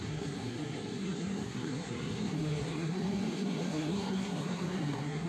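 Steady motor-vehicle engine noise with a low hum, getting a little louder about two and a half seconds in.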